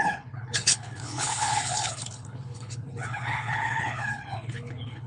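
Rooster crowing three times, the last call trailing off in a falling note. A cleaver knocks sharply on a cutting board about half a second in.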